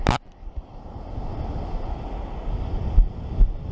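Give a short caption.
Strong wind buffeting the microphone over surf washing up the beach.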